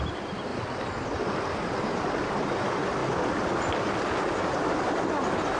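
Steady, even rushing outdoor noise, like running water or wind in foliage, growing slowly a little louder.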